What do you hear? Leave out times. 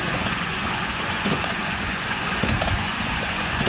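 Miniature live-steam train running along the track with the rider aboard: a steady rumble and hiss of wheels on the rails, broken by irregular clicks and knocks.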